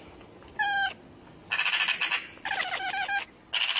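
A cat gives a short chirping meow at a Eurasian magpie, and the magpie answers with bursts of harsh, rattling chatter.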